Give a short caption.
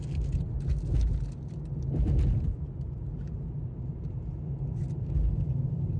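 Road noise inside a moving car: a steady low rumble of tyres and engine, with a few brief sharp knocks or clicks along the way.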